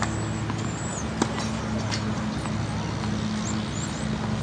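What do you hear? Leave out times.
Outdoor court ambience.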